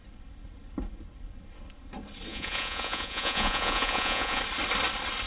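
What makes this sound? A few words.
aluminium foil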